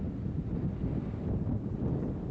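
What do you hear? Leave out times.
Wind buffeting the microphone.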